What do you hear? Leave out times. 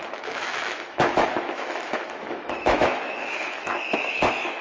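Many fireworks and firecrackers going off together.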